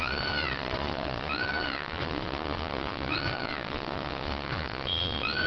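An animal gives four short, high calls, each rising and then falling in pitch, spaced one to two seconds apart. A brief steady whistle comes just before the last call.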